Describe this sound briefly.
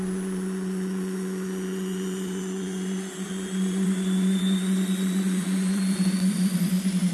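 AiResearch military gas-turbine auxiliary power unit spooling up during start-up: a steady low drone under a high turbine whine that keeps rising in pitch.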